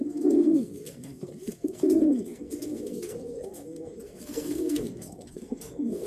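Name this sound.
pigeon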